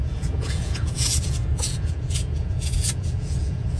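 Paper scraps rustling as they are handled and laid down, in several short swishes over a steady low hum.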